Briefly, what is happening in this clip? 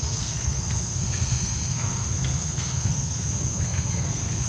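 Steady high-pitched insect drone over a low, even rumble, with a few faint scattered clicks.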